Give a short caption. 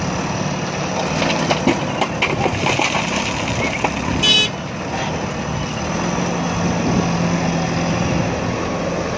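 JCB 3DX backhoe loader's diesel engine running steadily.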